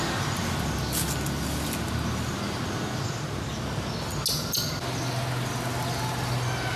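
Two short high squeaks from a baby monkey, close together about four and a half seconds in, over a steady low hum.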